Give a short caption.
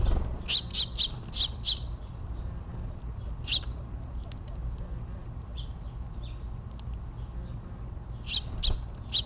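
Short, sharp chirps from house finches at a seed feeder, coming in scattered clusters, with now and then a low flutter of wings as a bird lands or leaves.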